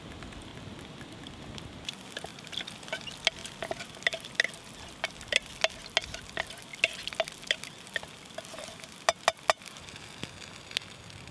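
Wooden spoon stirring mint sauce in a stainless steel mug, scraping round and knocking against the sides in irregular taps, each with a short metallic ring. A few louder knocks come together a little after 8.5 seconds in.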